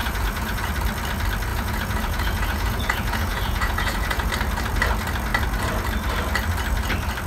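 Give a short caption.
Wilesco D305 toy steam engine running on little remaining steam, its flywheel turning with faint irregular ticks over a steady low rumble.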